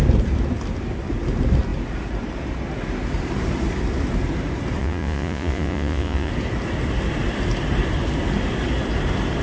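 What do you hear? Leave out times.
A car driving on city streets, heard from inside through a dashcam: a steady low rumble of engine and tyre noise.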